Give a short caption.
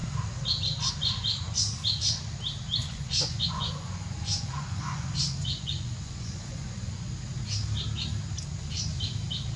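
Short high-pitched chirps, often in quick pairs and clusters, in two runs with a brief lull between, over a steady low rumble.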